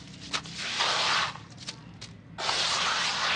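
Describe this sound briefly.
Hands crumbling and squeezing a gritty cement-and-sand mix in a metal tub.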